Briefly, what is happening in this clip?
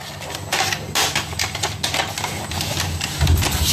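Hands handling a plastic toy tank.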